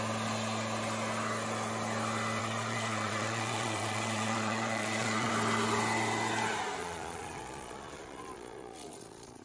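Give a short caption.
Gas backpack leaf blower engine running steadily at high speed, a constant drone broken by three brief dropouts.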